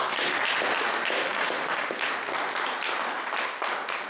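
Audience applauding, many hands clapping; it starts suddenly, is loudest in the first second and slowly thins out.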